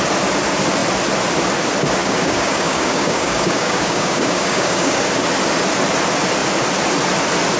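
Steady rushing noise of a storm outside, with a couple of faint ticks.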